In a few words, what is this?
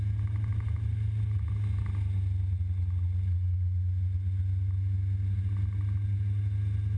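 motorcycle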